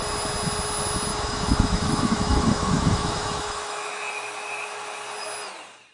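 Electric drill spinning the oil pump of a rebuilt Ford 302 V8 through a priming shaft, running steadily and then stopping about six seconds in. It is pre-lubing the engine, building about 62 psi of oil pressure.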